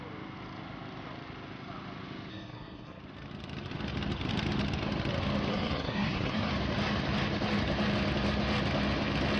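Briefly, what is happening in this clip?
An engine running steadily for the first part.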